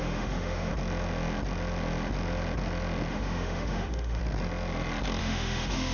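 Deep bass notes from two custom RE Audio SX 12-inch subwoofers in a ported box, heard from outside the truck, pulsing and changing pitch in steps with a buzzing rattle over them.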